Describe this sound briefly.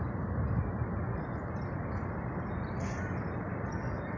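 Steady ambient noise of a large airport terminal hall.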